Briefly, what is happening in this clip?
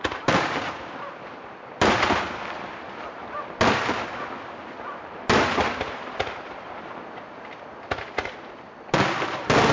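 Aerial firework shells bursting in a professional display.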